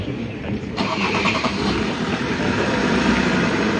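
A car engine running close by, coming in suddenly about a second in and then holding a steady low hum.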